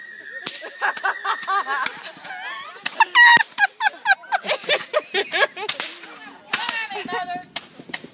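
Roman candles firing, a run of sharp pops at irregular intervals, with people shouting and calling out between the shots.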